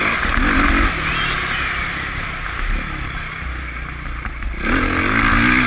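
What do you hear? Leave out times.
Dirt bike engine running under way, its pitch rising and falling repeatedly as the throttle is opened and closed.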